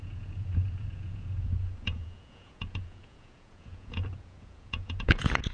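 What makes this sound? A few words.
boat motor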